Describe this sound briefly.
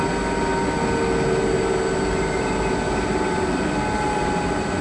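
Spectral MM automatic milling machine running a feed pass: the spindle spins the face mill cutter while the Y-axis slide feeds, a steady mechanical hum with several steady whining tones. The cutter is held just above the workpiece, so no metal is being cut.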